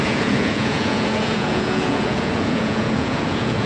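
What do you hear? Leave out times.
Indian Railways WAP-7 electric locomotive rolling into the platform at the head of passenger coaches: steady wheel rumble with a low hum and several bursts of hiss.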